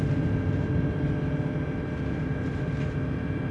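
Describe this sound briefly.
Tram running on street track, heard from inside the car: a steady low rumble of wheels on rail with steady whining tones from the electric drive.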